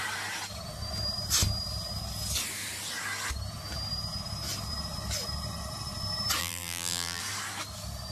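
Canister vacuum cleaner running steadily while its nozzle is worked over a shiny nylon puffer jacket, with crinkly rustles of the fabric. A high, thin whistle comes and goes three times.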